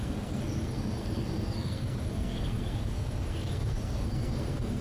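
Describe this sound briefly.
Small birds at a feeder chirping and calling.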